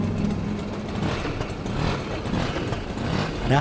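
Auto-rickshaw engine idling steadily, with voices talking over it and a louder voice near the end.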